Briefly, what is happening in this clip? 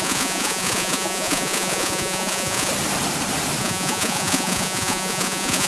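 Waterfall pouring through a natural hole in the rock, heard from close beneath the falling water: a steady, unbroken rush of splashing water.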